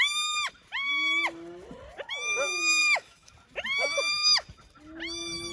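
Spotted hyenas squealing as they squabble over a carcass: about six high-pitched calls, each held level for under a second before dropping away, with lower, rising-and-falling calls in between.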